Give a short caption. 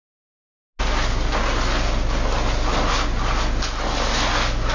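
Gloved hands scrubbing shampoo lather through thick, wet coily hair close to the microphone: a steady, dense squishing and crackling of foam.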